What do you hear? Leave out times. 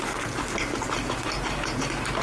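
A person chewing a mouthful of soft chocolate cream cake with closed lips, heard as faint, irregular little clicks of mouth sounds.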